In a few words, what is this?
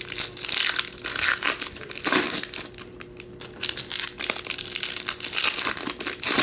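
foil wrapper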